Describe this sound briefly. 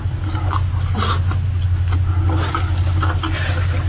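Close-up mouth sounds of a person chewing a mouthful of beef sausage chili dog in a bun, with small wet clicks.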